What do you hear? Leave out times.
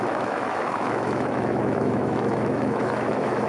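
Motorcycle engine running steadily while riding, under heavy wind rush on the microphone.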